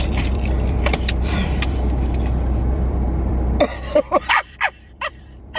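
Steady low rumble of a car's engine idling in a parked car, which cuts off abruptly about three and a half seconds in. A few short voice sounds follow.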